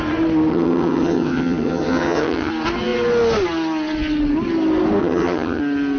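Racing motorcycles at full throttle, their engines running at high revs. The pitch climbs and then drops sharply about once a second as the riders shift up through the gears.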